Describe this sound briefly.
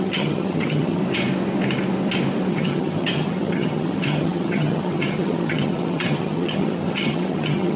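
Wooden-geared Toucan clock ticking faintly.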